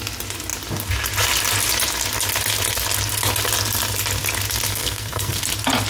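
Egg-coated chicken and macaroni triangles shallow-frying in oil: a steady sizzle with frequent crackling pops, which swells about a second in as another egg-dipped triangle is laid into the hot oil.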